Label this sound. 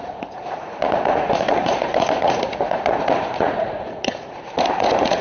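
paintball marker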